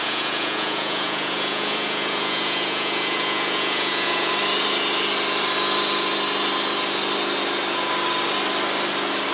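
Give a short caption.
Wood-Mizer LT15 bandsaw mill cutting steadily through a hard maple log, the blade sawing along the cut over the mill's running motor.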